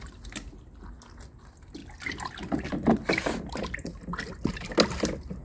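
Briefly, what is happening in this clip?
Water sloshing and splashing in a shallow plastic kiddie pool as a poodle wades and dunks its muzzle to nose stones off the bottom.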